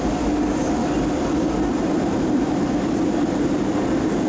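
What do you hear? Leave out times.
Disneyland Resort Line M-Train running past the platform behind the screen doors: a steady rumble of wheels on rail and running gear, loud and even.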